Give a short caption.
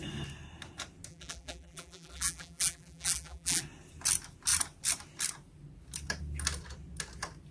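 Hand ratchet tool clicking as it turns the bolts that hold the LPG injector rail to its bracket. The clicks come in scattered runs.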